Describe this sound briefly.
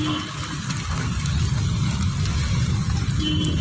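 Steady rain falling, an even hiss with a low rumble underneath.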